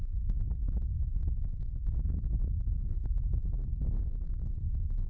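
A steady low rumble with no distinct events.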